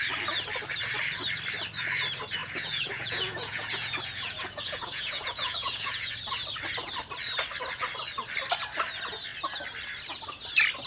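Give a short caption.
A flock of chickens calling over one another, a dense chorus of short, high, falling cheeps.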